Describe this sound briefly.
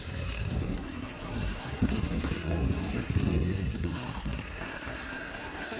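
Mountain bike being ridden along a dirt trail: tyres rolling and the bike rattling over the ground, with a heavy low rumble that swells and eases.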